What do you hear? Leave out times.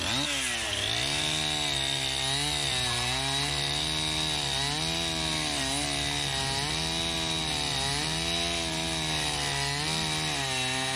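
Gas chainsaw running under load as it cuts through a fallen tree trunk. The engine pitch wavers as the chain bites.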